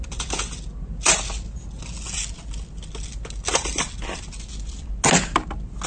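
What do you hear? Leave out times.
Cheap toy MP40-replica BB gun being cocked and fired one shot at a time.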